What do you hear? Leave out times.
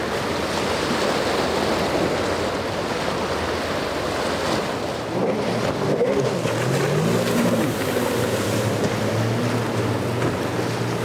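Boat engines running over choppy, splashing water, with wind buffeting the microphone.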